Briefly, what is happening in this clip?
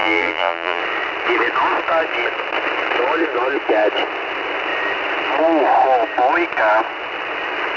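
Russian voice message from the military radio station 'The Squeaky Wheel' (Al'fa-45), received on shortwave: a voice reading out a call sign and number groups, narrow and tinny, under a steady hiss of radio static.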